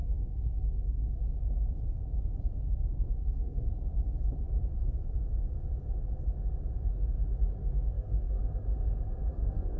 Utena, Lithuania, inside long pipe
Some building works. Long, about 50 m pipe lying at the side of a road. Drones and resonances recorded with a shotgun microphone inside the pipe.